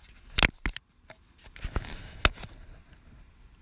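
Handling noise from a fishing rod and spinning reel: a string of sharp knocks and clicks, the loudest about two and a half seconds in, with a brief rustling scrape around it.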